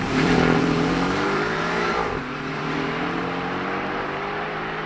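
Porsche Cayman and BMW i8 accelerating hard from a standing start in a drag race: the engine note climbs, drops at an upshift a little over two seconds in, then climbs again.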